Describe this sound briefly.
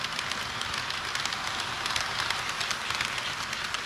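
HO-scale model trains rolling along sectional track: a steady metallic rolling hiss with fine clicking from the wheels.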